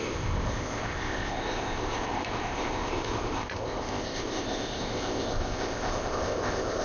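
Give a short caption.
Steady outdoor noise on the microphone.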